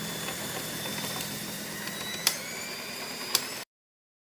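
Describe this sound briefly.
Electric stand mixer motor running at medium speed, its beaters whisking eggs and sugar to beat them fluffy.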